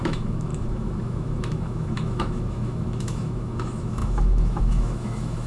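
Irregular sharp clicks of a computer mouse and keyboard at the desk, over a steady low hum, with a brief low thump about four seconds in.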